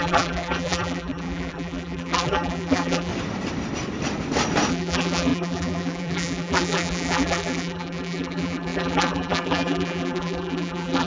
Two Belgian class 55 diesel engines with a freight train climbing the ramp towards Visé Haut. Zoom H2.
Vise, Belgium